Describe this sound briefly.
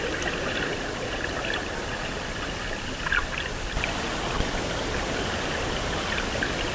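Flowing river water, a steady rushing hiss with scattered faint clicks and ticks, heard through a camera submerged in the stream.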